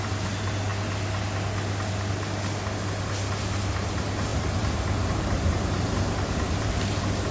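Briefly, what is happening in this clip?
Steady jet aircraft engine noise at an airport.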